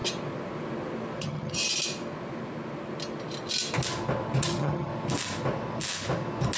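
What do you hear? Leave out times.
Metalworking on a sword guard: a single sharp knock.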